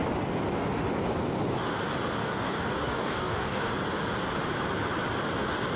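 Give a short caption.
Ocean surf breaking and washing on a beach, a steady noise with wind on the microphone.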